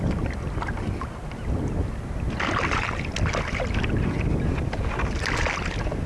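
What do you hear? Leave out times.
Low wind rumble on the microphone.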